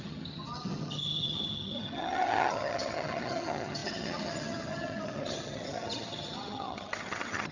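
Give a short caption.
Basketball game sounds in a large, echoing gym: a ball bouncing repeatedly on the court and players' voices calling out.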